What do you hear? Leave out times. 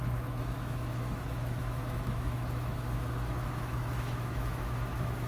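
A steady low hum, like a running motor or fan.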